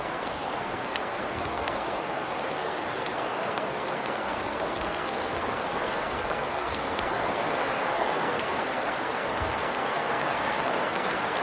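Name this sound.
rain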